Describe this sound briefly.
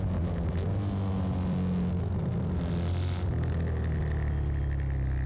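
1972 short-stroke Norton 750 Commando's parallel-twin engine running hard under racing load, heard from on board with wind rush.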